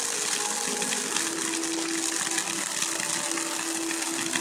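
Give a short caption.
Ground firework fountains spraying sparks: a steady loud hiss full of fine crackling.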